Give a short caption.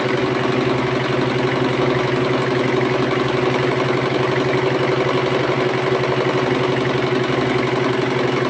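Portable Singer sewing machine running steadily while stitching shirring gathers into thin fabric.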